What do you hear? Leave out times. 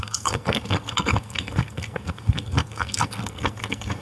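Close-miked chewing of raw filefish sashimi: soft, wet mouth sounds with many small irregular clicks throughout.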